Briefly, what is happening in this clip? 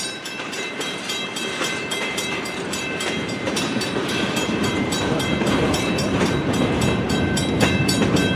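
Freight cars of a CN train rolling past: a steady rumble of steel wheels on rail, with several high, steady ringing tones over it.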